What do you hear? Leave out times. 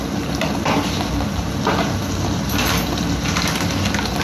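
Masala paste sizzling steadily in hot oil in a pan, with a few small crackles.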